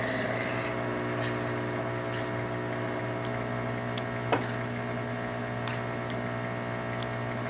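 Heat gun running steadily: an even electric hum with a light hiss of blown air, as it shrinks heat-shrink tubing over a freshly soldered connector joint. A single small click about halfway through.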